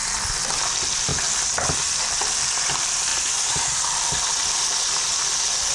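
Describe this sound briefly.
Steaks searing in hot olive oil in a pan.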